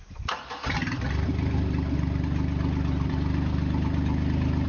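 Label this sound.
boat engine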